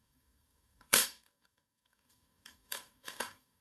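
An ASG Spas-12 airsoft pump shotgun fires once with a single loud, sharp crack about a second in. A few lighter mechanical clacks follow about two seconds later, as the pump is racked for the next shot.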